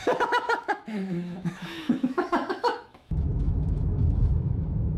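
A woman laughing for about three seconds, then an abrupt change to the steady low rumble of a car's cabin noise while driving.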